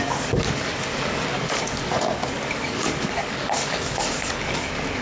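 Kitchen utensils scraping and tapping against ceramic bowls as pesto is scraped out of one bowl into another: scattered clicks and knocks, the loudest a dull knock about half a second in.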